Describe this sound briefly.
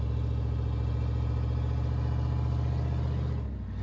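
Toyota LandCruiser 80 Series off-road truck's engine running hard under throttle, its pitch stepping up and down as the throttle is worked.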